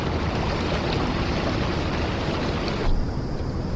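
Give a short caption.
Steady rush of water along the hull of a moving kayak on calm water.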